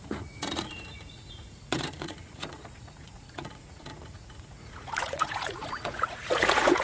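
Handling noise from unhooking a freshly caught fish in a canoe: a couple of sharp knocks early, then a louder few seconds of rustling and scuffing toward the end.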